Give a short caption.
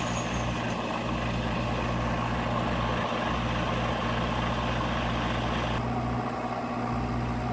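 Articulated lorry's diesel engine running steadily at low revs while it manoeuvres.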